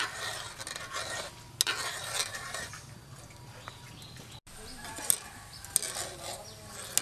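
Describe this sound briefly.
A metal spoon and a wire skimmer clink and scrape against an aluminium pot, with water sloshing as dough balls are stirred and scooped in hot water. There are several sharp clinks.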